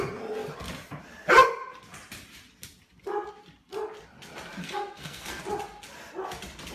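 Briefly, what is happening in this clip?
Dogs barking in play.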